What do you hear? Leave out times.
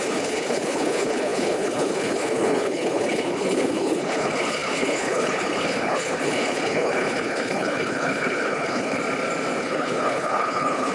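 Homebuilt gas-turbine jet engine made from scrap parts, running loud on pressurised kerosene with no throttle valve, so at full throttle.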